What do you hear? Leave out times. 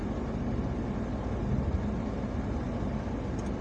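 Pouring rain falling on a car, heard from inside the cabin over the running engine as a steady noise.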